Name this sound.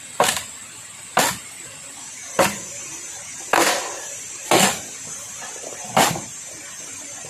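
tool strikes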